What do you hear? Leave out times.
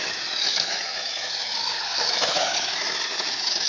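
Toy RC car's small electric motor and gears whining as it drives on asphalt, the pitch rising and falling as it turns.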